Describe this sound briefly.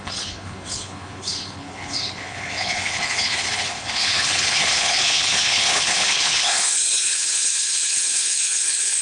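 Electric drill with a sharp 3/16 inch bit boring pilot holes through a metal engine mounting plate. It starts slowly.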